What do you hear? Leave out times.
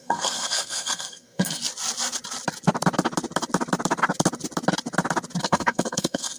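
Garlic and ginger being ground by hand with a stone on a flat board.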